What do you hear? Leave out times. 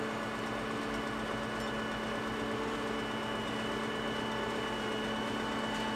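Diesel engine of a Tatra crane truck running steadily, driving the hydraulics of its Fassi knuckle-boom crane as the boom is worked, a continuous pitched hum.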